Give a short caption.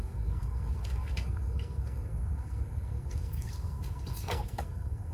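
Water splashing and dripping in a metal basin as a baby monkey is washed by hand, with scattered sharp drips and splashes over a steady low rumble.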